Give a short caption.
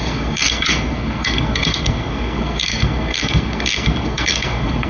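Ratcheting wrench clicking in short, irregular bursts as bolts on a strut-top spacer are snugged down by hand.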